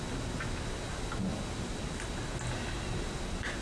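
Steady low hiss of room noise with a few faint, sharp clicks scattered through it.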